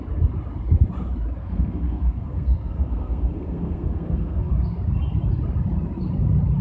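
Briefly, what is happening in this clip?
Low, uneven rumbling noise on the camera microphone throughout.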